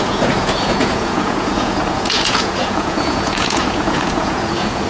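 Small sharp clicks and taps from a European robin feeding on seed on a tiled floor, coming in three short clusters about a second and a half apart.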